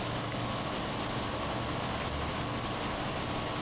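Steady outdoor background noise: a constant low hum under an even hiss, with no distinct events.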